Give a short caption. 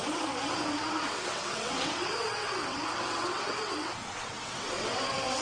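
A steady mechanical whine whose pitch keeps wavering up and down over a low hum.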